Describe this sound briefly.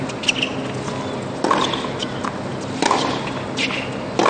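Tennis balls being hit in rallies on a hard court.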